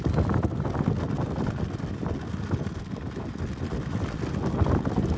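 Strong wind buffeting the microphone, a rumbling noise that rises and falls with the gusts.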